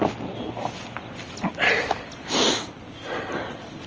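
A man's faint breathing and sniffing, a few short breaths about half a second to a second apart.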